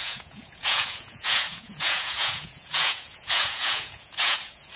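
Threshed rice grain swishing across a round, flat bamboo winnowing tray as it is shaken and tossed, about ten rhythmic swishes at roughly two a second.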